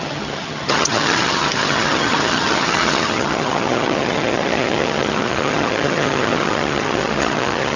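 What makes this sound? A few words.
rushing water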